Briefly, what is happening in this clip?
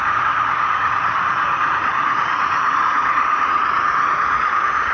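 HO scale 600 class model locomotive running along the track, its wheels and motor making a steady whirring rattle close to the onboard camera.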